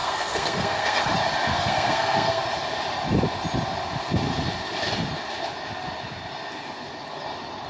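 Passenger train's coaches rolling away along the track, the wheel rumble and rail clatter slowly fading as the rear coach recedes. A couple of louder knocks come about three and four seconds in.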